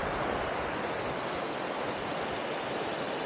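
Steady rushing wind noise on the microphone of a camera carried on a moving bicycle.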